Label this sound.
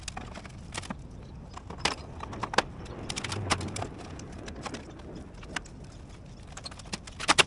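gutter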